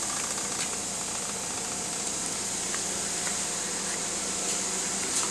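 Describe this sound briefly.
A steady mechanical hum with a high hiss over it, and a few faint ticks.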